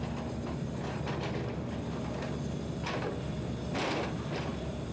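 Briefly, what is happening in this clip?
SANY small crawler excavator's diesel engine running steadily under load as the machine digs and swings, with short sharp metallic knocks and squeaks from the boom, bucket and tracks several times.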